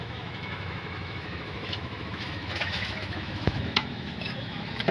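A few sharp knocks of a heavy cleaver striking a wooden stump chopping block while cutting a chicken, three in the second half, over a steady low hum.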